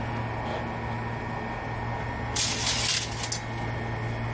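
Steel pan clinking and rattling on a gas stove's grate in a short run of sharp metallic clicks about halfway through, over a steady low hum.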